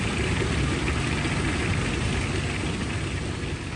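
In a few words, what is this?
water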